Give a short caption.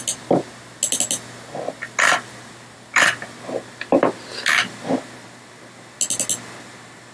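Computer mouse clicking in quick pairs and short runs, double-clicks opening folders one after another.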